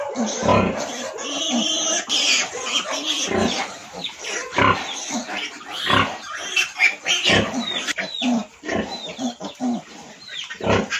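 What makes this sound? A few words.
pig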